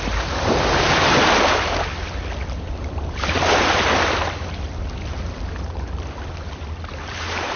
Yu’ao, Wanli Dist., New Taipei City - The sound of the waves